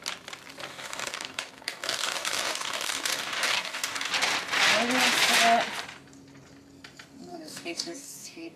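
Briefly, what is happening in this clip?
Plastic card rubbing and scraping across vinyl peel-and-stick wallpaper to smooth it onto a wooden panel and press out air bubbles, in many quick strokes, with the paper liner crinkling as it is peeled back.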